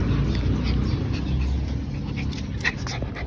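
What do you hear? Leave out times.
Small long-haired dog panting, fairly faint.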